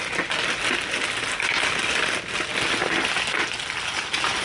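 Clear plastic bag crinkling as it is handled and opened, with a couple of sharper crackles, one about one and a half seconds in and one more a couple of seconds later.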